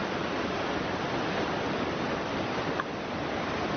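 Fast mountain stream rushing over boulders: a loud, steady rush of water.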